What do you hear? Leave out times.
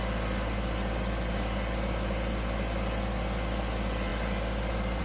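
Kubota BX25D sub-compact tractor's three-cylinder diesel engine running steadily as the tractor drives along, heard from the driver's seat.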